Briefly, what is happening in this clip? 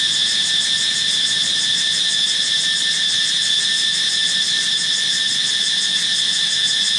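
Cicadas singing in a steady, unbroken high buzz that holds its pitch throughout.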